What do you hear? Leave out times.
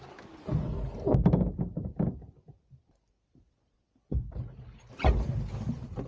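A canoe being paddled with a double-bladed paddle: strokes dipping and splashing in the water, with scattered knocks against the hull.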